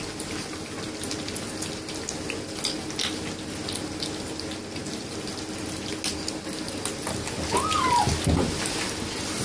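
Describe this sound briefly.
A litter of kittens eating wet cat food from plates: faint wet smacking and chewing, with many small scattered clicks, over a faint steady hum.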